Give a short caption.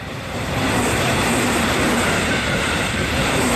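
JR Central 311 series electric multiple unit passing close at speed.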